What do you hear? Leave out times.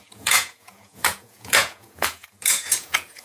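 Plastic Raspberry Pi case parts being handled and pushed together by hand: a string of separate sharp clicks and taps, about a dozen, irregularly spaced.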